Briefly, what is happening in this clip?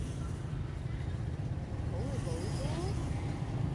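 Motorbike engines running in a steady low rumble through a busy street market.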